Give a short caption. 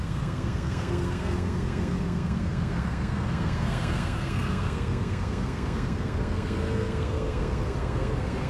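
Busy road traffic: motor scooters, motorbikes and cars passing with a steady mix of small engines and tyre noise.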